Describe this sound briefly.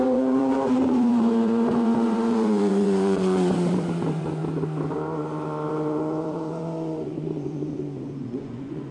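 Motorcycle engines accelerating and shifting gear as the bikes ride past one after another through bends.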